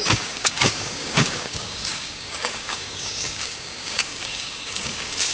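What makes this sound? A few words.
hoe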